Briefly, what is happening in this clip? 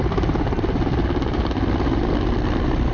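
Formation of military helicopters flying low overhead, with a loud, steady drone of rotors and engines.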